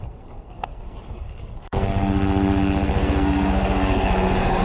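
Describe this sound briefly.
Low rumble of wind on the microphone.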